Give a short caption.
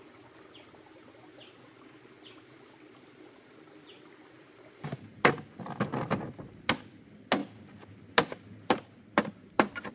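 Machete chopping green bamboo.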